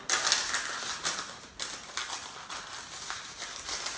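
A sheet of baking parchment rustling and crinkling in irregular crackles as it is rolled by hand into a piping cone.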